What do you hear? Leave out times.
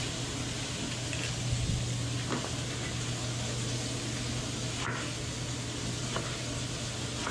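Chef's knife striking a plastic cutting board while cutting onion and garlic: about ten sharp knocks, spaced irregularly. Under them runs the steady sizzle of vegetables frying in oil and a low steady hum.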